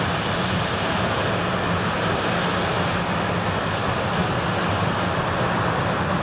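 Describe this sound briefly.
Boeing 737-800's CFM56-7B turbofan engines running as the airliner rolls along the runway.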